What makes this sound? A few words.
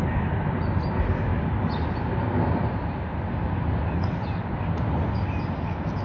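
phone handling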